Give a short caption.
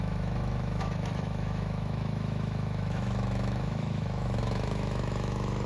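MachPro MP15 mini excavator's engine running steadily while the boom and arm are worked hydraulically, with a few brief clunks along the way.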